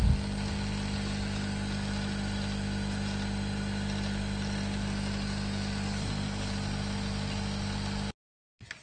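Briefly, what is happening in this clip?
Hot-air rework station's blower running steadily with a mains hum.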